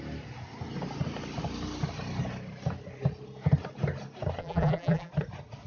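Liquid descaler pouring from a bottle into a plastic washing-machine tub, a steady splashing hiss. About three seconds in it gives way to irregular knocks and rubbing as a hand scrubs the tub wall.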